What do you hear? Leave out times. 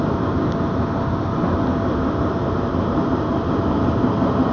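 Passenger train running at speed, heard from inside the carriage.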